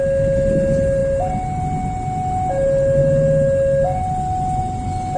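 Two-tone hi-lo siren, switching evenly between a higher and a lower pitch about every second and a half, over a low rumble.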